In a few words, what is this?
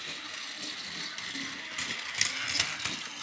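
toy train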